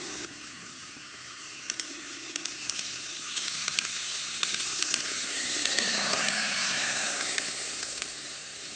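An N-gauge model train (KATO N2000 series set) running on track: a steady hiss of wheels on rail with scattered clicks at rail joints. It grows louder as the train approaches. A whine from its motor slides down in pitch as the train passes close by, around two-thirds of the way in, then fades.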